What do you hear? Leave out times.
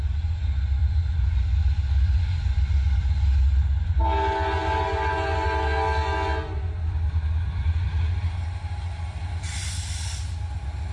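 Diesel freight locomotives passing close, their engines making a steady low rumble, while the lead unit sounds its multi-note air horn in long blasts.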